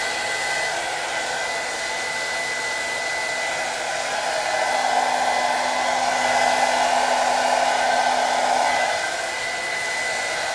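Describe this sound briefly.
Nicky Clarke hand-held hair dryer blowing on its cool-shot setting, a steady rush of air with a motor whine.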